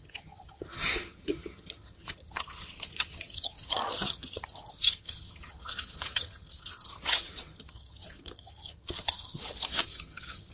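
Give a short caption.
Macarons being bitten and chewed close to the microphone: the crisp shells crunch and crackle in quick, irregular clicks, with soft chewing between bites.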